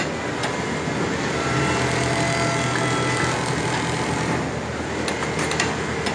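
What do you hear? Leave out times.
Large-format programmable pattern sewing machine stitching fabric held in a template.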